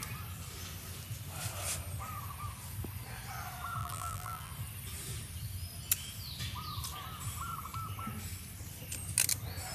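Short wavering animal calls repeat about five times, every one to three seconds, over a steady low rumble, with a couple of sharp clicks.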